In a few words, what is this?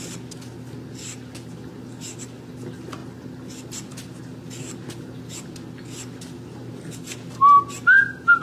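vegetable peeler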